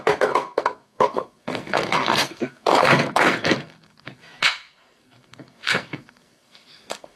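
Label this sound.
stacking cups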